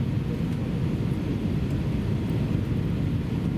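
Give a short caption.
Airbus A319 cabin noise on final approach, heard from a window seat over the wing with the flaps extended: a steady deep roar of the engines and rushing air.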